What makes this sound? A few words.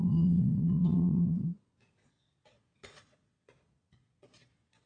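human voice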